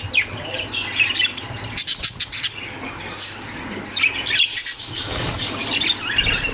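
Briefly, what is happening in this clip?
A flock of budgerigars in a breeding aviary chattering and warbling continuously, many birds calling over each other at once. This is the breeding-room flock sound used to stimulate pet budgies into breeding.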